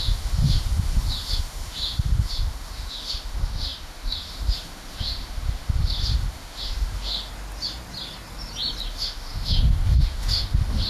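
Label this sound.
wind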